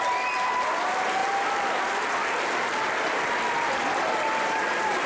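Theatre audience applauding steadily, with a few shouted cheers rising and falling over the clapping.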